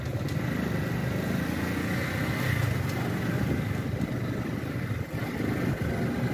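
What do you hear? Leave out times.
A small motorcycle's engine running steadily while it is ridden, heard from the rider's own position with road noise.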